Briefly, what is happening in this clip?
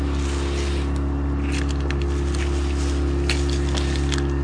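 A steady low machine hum, holding several pitches without change.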